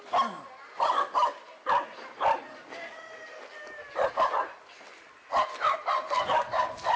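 A dog barking in short, sharp bouts: a few barks in the first couple of seconds, a pair a little after the middle, then a quick run of barks near the end.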